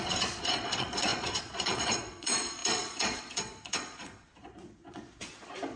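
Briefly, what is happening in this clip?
Steel slide hammer pulling on a wheel-hub puller plate: the weight sliding along the shaft and striking its stop in sharp metallic clanks, working the front wheel hub and bearing loose from the wheel carrier.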